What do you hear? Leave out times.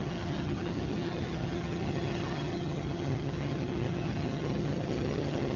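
CSX freight train of double-stack container cars rolling past close at hand: a steady, loud rolling noise of steel wheels on rail, with a faint high wheel squeal coming and going.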